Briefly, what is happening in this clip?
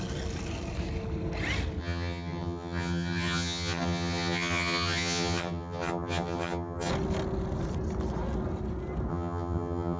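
Traxxas Slash 2WD radio-control monster truck driving: its brushless electric motor and gears whine up and down as it accelerates and slows over crushed-shell dirt.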